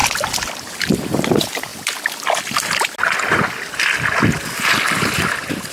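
Irregular splashing and rustling: a person moving hands and feet through shallow water and rice stems in a flooded paddy, with short knocks and a stretch of hissy rustling a little past the middle.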